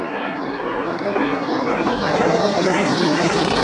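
Four Polikarpov I-16 fighters' nine-cylinder Shvetsov radial engines running in a formation flypast, growing louder from about one and a half seconds in as the aircraft close in.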